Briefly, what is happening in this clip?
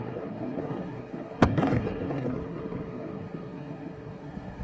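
Aerial firework shell bursting about 650 m away.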